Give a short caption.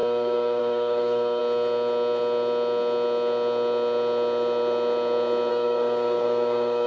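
A 7x12 Vevor mini lathe running steadily at speed, its motor and spindle drive giving a constant, even whine that does not change.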